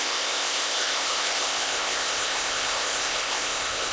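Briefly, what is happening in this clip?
Handheld human hair dryer running steadily on medium heat: a continuous rush of blown air with a steady hum underneath.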